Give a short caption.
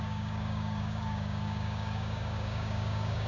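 1950 Farmall Cub's four-cylinder flathead engine running at idle, its speed dipping and rising a few times.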